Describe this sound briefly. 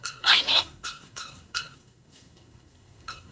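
Squeaker inside a plush dog toy squeaking as a beagle chews and shakes it, in quick runs of short squeaks with brief pauses between them.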